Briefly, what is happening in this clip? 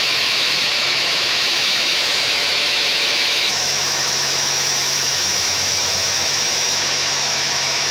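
Sawmill bandsaw ripping a mahogany log into boards: the steady hiss of the blade cutting through wood over the hum of the saw's motor.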